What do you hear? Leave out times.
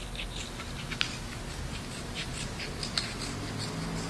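Small scissors snipping through a sheet of aluminium foil: a run of faint, crisp snips and crinkles.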